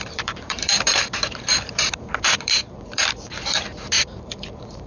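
Metal spoon clinking and scraping against a small ceramic bowl while stirring a thick mayonnaise garlic dip: irregular light clicks and scrapes, several a second.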